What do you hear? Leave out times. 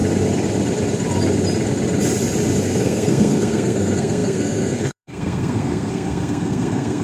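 ЭТ2М electric multiple unit train running along the station track, a steady rumble of wheels and motors.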